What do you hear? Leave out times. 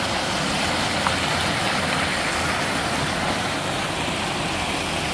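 Shallow mountain stream running over rocks and a small waterfall.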